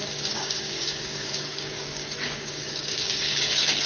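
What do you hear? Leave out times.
Bread-and-egg pizza base sizzling in a frying pan while a metal spoon spreads tomato ketchup over it, scraping and tapping against the pan.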